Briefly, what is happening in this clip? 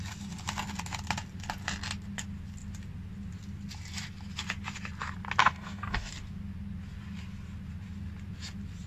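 Pages of a handmade paper junk journal being turned and handled: scattered soft paper rustles and light taps.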